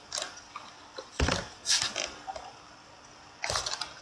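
Computer keyboard keystrokes and mouse clicks: a few short clicks and taps in small clusters, the loudest about one and a half seconds in.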